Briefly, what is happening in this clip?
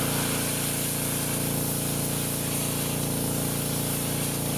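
Subaru-engined gas pressure washer running, its 40-degree tip spraying a shad to blast off the scales.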